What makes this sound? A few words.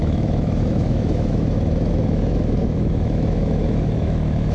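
motorcycle engine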